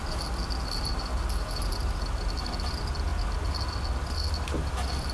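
Small bell inside a crocheted elephant rattle toy tinkling faintly and high as the toy is turned and handled, with a single click about four and a half seconds in.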